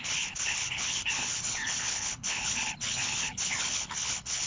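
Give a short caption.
Greater coucal nestlings begging for food.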